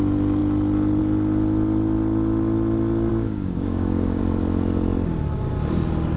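Vitacci Apollo DB36 supermoto's 223cc single-cylinder overhead-cam engine running under way, its revs climbing slowly under throttle. About three and a half seconds in the revs drop and the engine runs lower and rougher. It is a brand-new engine, still being broken in and kept out of high revs.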